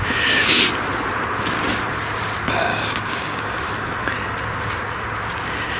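A hand and a knife working in dry grass and pine needles while cutting milk-cap mushrooms: a loud rustling scrape just under half a second in, then soft rustling and a few small clicks.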